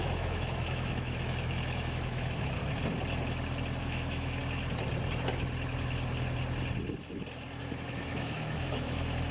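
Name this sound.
forklift engine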